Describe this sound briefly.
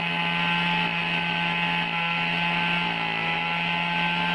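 Kawasaki TG24 two-stroke brush-cutter engine being pull-started: several short coughing attempts.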